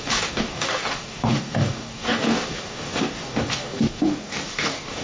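Rummaging: irregular rustles, clicks and small knocks as hands handle objects in a bag.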